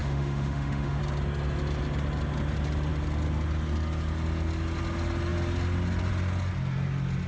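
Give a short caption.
Honda TN-V kei truck's 360cc air-cooled two-cylinder engine, heard from inside the cab while driving.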